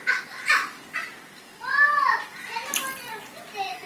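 Fingers mixing rice on a steel plate give a few short, sharp clicks and squishes. About halfway, a child's high voice calls out once in the background; this is the loudest sound.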